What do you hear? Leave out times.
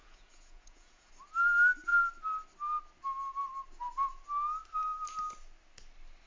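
A man hums a short note with a wavering pitch.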